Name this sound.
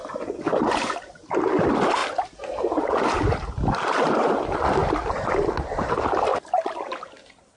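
wind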